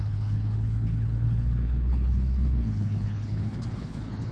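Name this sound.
engine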